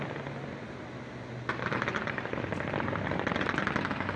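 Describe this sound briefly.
Fireworks display: a continuous barrage of bangs and crackling.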